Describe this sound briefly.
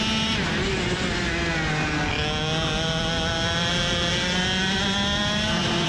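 A 125cc two-stroke KZ shifter kart engine at racing speed, heard onboard.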